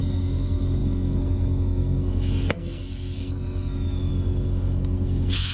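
Air compressor running steadily and hissing air through a gauge-chuck into a tubeless Maxxis Shorty mountain-bike tyre. A sharp snap comes about two and a half seconds in as the tyre bead pops onto the rim.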